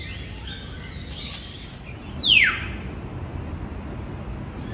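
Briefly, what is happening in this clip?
Assorted bird chirps and calls over a steady low hum.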